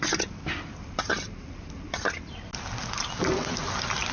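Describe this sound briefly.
A spoon clinks and scrapes in a steel bowl of batter.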